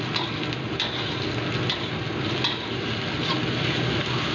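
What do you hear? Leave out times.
Sliced onions sizzling in hot oil in a wok, stirred with a metal spatula.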